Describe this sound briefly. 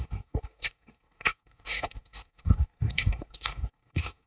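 Close-miked chewing of hand-eaten rice and hilsa fish curry.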